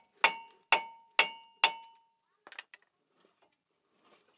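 Hammer blows ringing on a rusted-on cast-iron brake rotor, knocking it loose from the hub: five sharp metallic strikes about twice a second, each with a ringing tone, stopping about two seconds in, then a couple of faint clicks.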